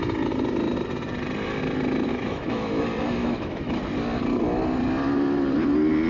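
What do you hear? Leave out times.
Yamaha YZ125's two-stroke single-cylinder engine on a motocross track, its revs rising and falling over and over as the bike is ridden and shifted.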